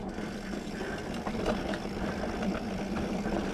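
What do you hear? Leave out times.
2020 Specialized Fuse 27.5+ mountain bike ridden along a dirt trail: its tyres rolling with a steady hum, and scattered clicks and knocks over the ride. The drivetrain sounds bad from a damaged rear derailleur.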